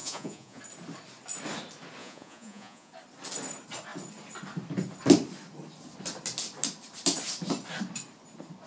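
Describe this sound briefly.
Two small dogs, a Yorkshire terrier and a Cavachon, play-wrestling on a rug.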